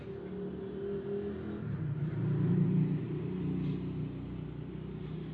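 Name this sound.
drone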